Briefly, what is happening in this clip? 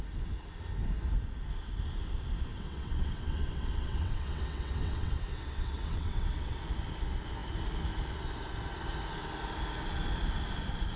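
Kubota M6040SU tractor's diesel engine running steadily under load as it drives through deep mud.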